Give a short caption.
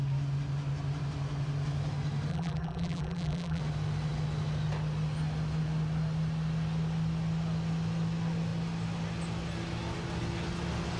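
A pro stock pulling tractor's turbocharged diesel engine runs hard at a steady pitch.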